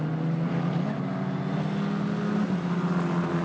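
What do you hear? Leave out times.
Tatuus F4 single-seater racing cars' engines accelerating at full throttle. The engine note climbs and drops sharply with each upshift, several times over.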